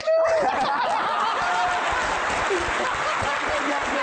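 A held sung note breaks off about half a second in, and several people burst into laughter and clapping that carries on steadily.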